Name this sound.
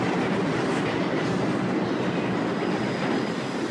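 subway train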